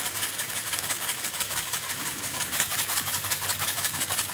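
Steady light crackling and sizzling from pork butt steaks cooking over a small wood fire, with dried chopped onion being shaken from a jar onto the meat.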